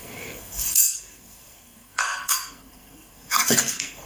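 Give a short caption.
Metal cake server and fork clinking and scraping against a ceramic plate and a glass baking dish.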